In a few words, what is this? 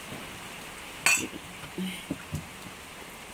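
cleaver, water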